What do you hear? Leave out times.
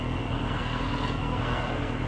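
Motorcycle engine idling steadily at a standstill.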